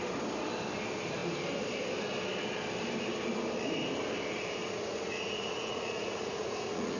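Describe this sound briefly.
Handheld wet polisher running on a granite edge, a steady motor whine with a lower hum that comes and goes as the work goes on.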